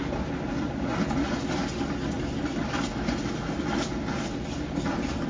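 Water and air spitting irregularly from a garden hose into a floor drain as the running recirculation pump pushes trapped air out of the line, over a steady low mechanical hum. The sputtering flow is the sign that air is still in the recirc line.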